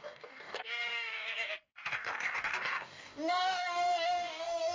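A young man's voice wailing in long, wavering held notes, twice, with a hoarse breathy rasp between them.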